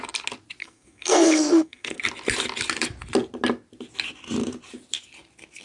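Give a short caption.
Small plastic toy food pieces clicking and clattering against a table as they are handled and shuffled, in irregular taps throughout.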